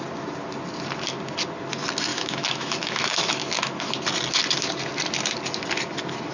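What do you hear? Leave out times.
Crinkling of a steamed cake's baking cup liner being peeled off by hand.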